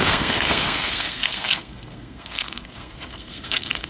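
A hand rummaging inside the zip pocket of a water-repellent fabric bag: fabric rustling for a couple of seconds, then a few faint clicks and taps as something is picked out.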